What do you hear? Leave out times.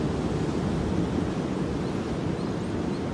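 Ocean surf breaking and washing up a sand beach.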